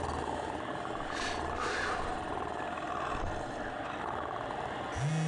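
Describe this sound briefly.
Cat purring as it curls up in a lap.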